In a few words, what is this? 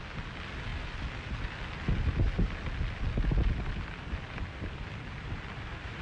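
wind and rain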